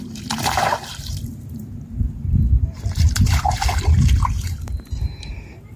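Hooked carp splashing at the water's surface while being played on a rod, a burst of splashing about half a second in and more a few seconds later.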